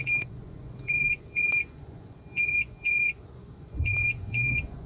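Toyota Prius Prime's warning buzzer beeping a high, steady tone in short pairs, about one pair every second and a half. It is the parking-sensor fault warning that comes on as the car starts moving, with the Intelligent Clearance Sonar shutting off and asking for the parking assist sensors to be cleaned, though the owner says the sensors are clean.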